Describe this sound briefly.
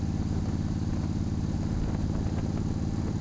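Motorcycle engine running under way at road speed, a steady low engine note.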